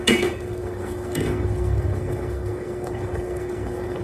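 Milkfish simmering in coconut milk in a pan over a gas flame, the liquid bubbling. A ladle knocks against the pan about a third of a second in, and more lightly again about one and a half seconds in. A steady hum runs underneath.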